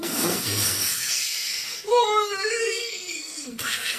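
A performer's voice wailing for a falling puppet: a long falling cry that breaks into a rushing noise, then a second falling wail about two seconds in, and a sharp knock just before the end.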